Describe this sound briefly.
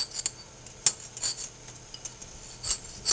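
Metal fork clinking and scraping against a ceramic bowl as a toddler stabs at avocado pieces. The clinks come in irregular spells.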